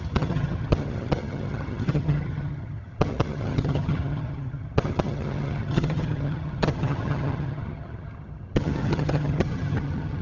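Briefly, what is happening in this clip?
Aerial firework shells bursting in quick succession, a string of sharp bangs each trailing off in echo.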